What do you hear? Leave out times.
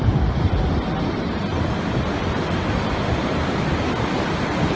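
A shallow, rocky mountain river rushing over stones.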